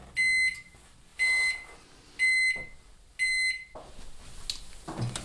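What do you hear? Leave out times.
Microwave oven running with a steady low hum.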